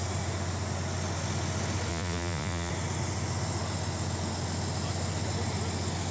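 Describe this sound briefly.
Diesel engine of a 2008 Morbark 40/36 whole-tree chipper running at a steady speed, a constant low drone.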